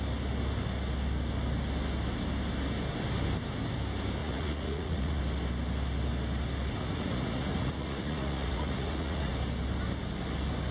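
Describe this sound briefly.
Motor boat under way: steady engine drone with a low rumble and water rushing along the hull, mixed with wind noise on the microphone. The rumble dips briefly a few times.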